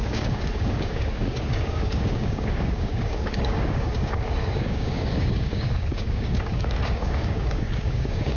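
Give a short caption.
Steady wind rush on the camera microphone mixed with the rumble and rattle of a mountain bike rolling fast over rough trail.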